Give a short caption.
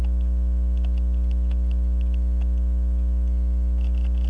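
Steady low electrical mains hum with its overtones, at a constant level. Faint small clicks sound over it here and there.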